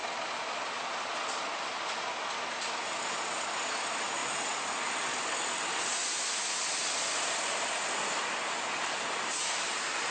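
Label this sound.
pressure washer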